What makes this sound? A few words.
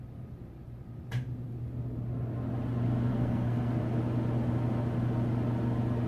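exhaust fan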